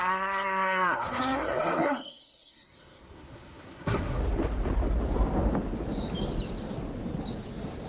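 A cow mooing once in one long call. After a short lull, about three and a half seconds in, a thunderstorm rumble with rain starts suddenly and carries on.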